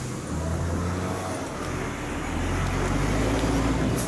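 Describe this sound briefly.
An electric train pulling away with its motor whine rising in pitch.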